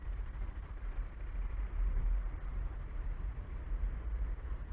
indistrial area at yet closed Bergiusstr., signs of ongoing construction works. evening ambience, intense crickets at the fence alomg the street.
(Sony PCM D50, DPA4060)
Berlin, Germany